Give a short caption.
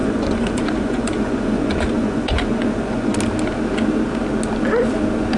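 Computer keyboard keys tapped now and then, single irregular clicks, over a faint steady hum.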